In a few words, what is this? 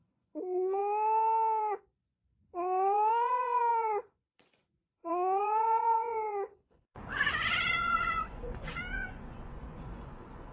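cat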